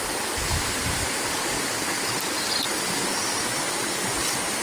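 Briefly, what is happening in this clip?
Steady rushing of flowing river water.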